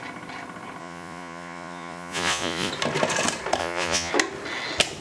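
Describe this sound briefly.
Steady hum of the small electric motor that turns a homemade lure-drying drum.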